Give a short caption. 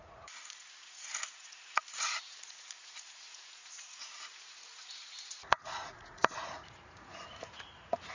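Cleaver chopping raw mutton on a wooden chopping board: scattered knocks and rustling.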